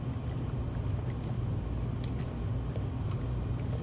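Steady low machine hum with faint light ticks over it.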